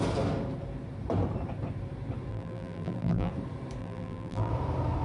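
Fuel-filler and diesel-nozzle handling at a fuel dispenser: a short swish, then a sharp click about a second in and a knock a couple of seconds later as the car's fuel flap and cap are opened. Near the end a steady hum with a thin whine starts up, the dispenser's pump running.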